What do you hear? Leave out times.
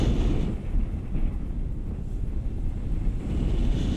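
Wind buffeting the microphone of a camera held out from a paraglider in flight.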